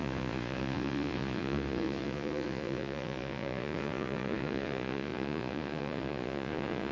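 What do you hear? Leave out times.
ED4M electric multiple unit pulling out.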